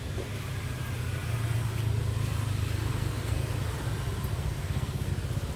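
Steady low rumble, engine-like, swelling slightly about one and a half seconds in.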